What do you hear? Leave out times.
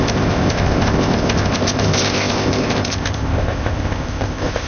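Holden EH driving on an unsealed dirt road, heard from inside the cabin.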